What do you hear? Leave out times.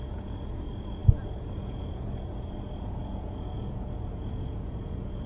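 A faint, steady high-pitched trill from a calling animal, pulsing slightly and running on without a break, over a low rumble.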